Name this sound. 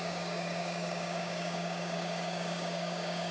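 hair dryer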